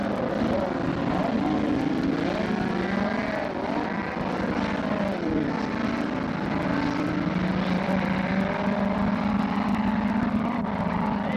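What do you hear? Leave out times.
Racing car engines revving hard, several at once, their pitch rising and falling with the throttle as the cars race past.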